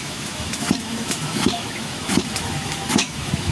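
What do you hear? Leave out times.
Cleaver chopping tomato on a thick wooden chopping block.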